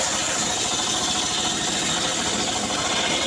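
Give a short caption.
Homemade engine-driven circular sawmill ripping a log lengthwise, the large blade cutting through the wood over the steady drone of the engine.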